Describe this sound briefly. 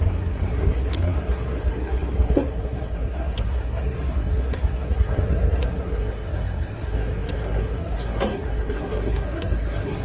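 Stick (shielded metal arc) welding with a 7018 rod.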